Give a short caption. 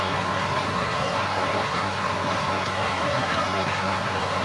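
Fire engine's diesel running steadily, a constant multi-tone drone as it supplies the hose lines.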